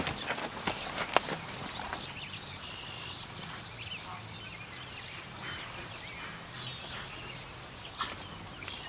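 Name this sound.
horse hooves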